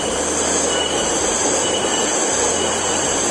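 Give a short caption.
Small waterfall cascading over rocks into a pool: a steady rush of falling and churning water.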